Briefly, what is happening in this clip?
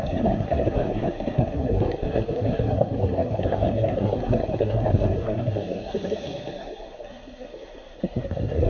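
Scuba regulator exhaust bubbles gurgling underwater, heard through an underwater camera: long spells of bubbling with each exhaled breath, with quieter gaps between breaths.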